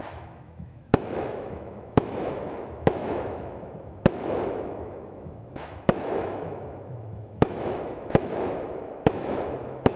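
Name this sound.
fireworks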